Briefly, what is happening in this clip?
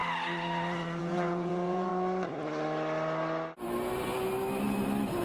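Škoda Fabia R5 rally cars' turbocharged four-cylinder engines held at high revs through stage corners.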